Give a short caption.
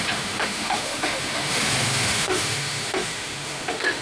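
Rice pin noodles and bean sprouts sizzling in a large flat steel wok, with about ten sharp, irregular metallic taps and scrapes of a spatula against the pan.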